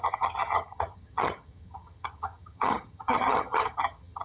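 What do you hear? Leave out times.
Pencil scratching on drawing paper: a quick, irregular run of short sketching strokes.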